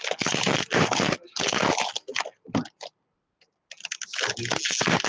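Foil wrapper of a Topps baseball card pack crinkling as it is torn open and handled, in two spells with a pause of about a second near the middle.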